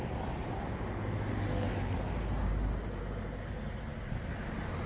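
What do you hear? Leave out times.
Road traffic passing: a steady rush of tyres and engines.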